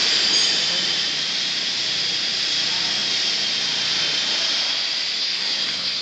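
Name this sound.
background hiss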